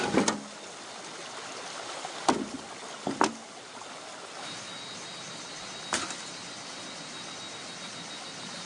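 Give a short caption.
Digging tool striking into soil: six dull chopping strikes.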